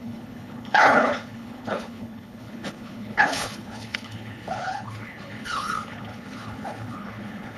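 Young puppy barking in short, high yaps, five or six in all, the loudest about a second in and again past the midpoint, the last ones fainter and whinier.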